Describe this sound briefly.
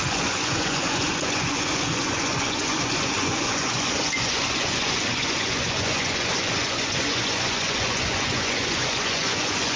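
Steady running water, a continuous trickling rush, with a few faint clicks scattered through it.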